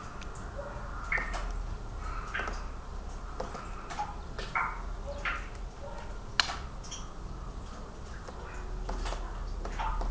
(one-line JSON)
{"title": "Pačkėnai, Lithuania, abandoned building", "date": "2021-03-25 11:45:00", "description": "Now abandoned former cultural centre", "latitude": "55.45", "longitude": "25.61", "altitude": "138", "timezone": "Europe/Vilnius"}